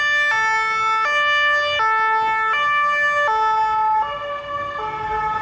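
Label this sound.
ambulance siren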